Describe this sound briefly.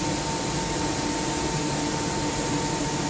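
SCR Comp SCR50M rotary screw air compressor running steadily.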